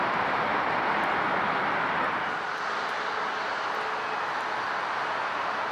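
Twin-engine widebody jet airliners on landing approach: a steady rush of engine noise, which drops a little about two and a half seconds in and then carries a faint steady whine.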